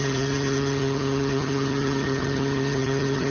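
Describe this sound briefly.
Jewellery bangle-cutting machine running steadily, its motor and spindle giving a constant hum with a whir, with a gold bangle spinning on the chuck.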